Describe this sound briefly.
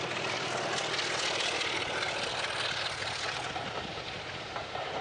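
Class 33 diesel locomotive's Sulzer engine working hard under power as it hauls its coaches past, with wheel and rail noise. The sound swells as the train draws level and eases a little as it moves away.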